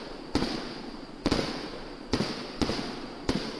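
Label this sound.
firework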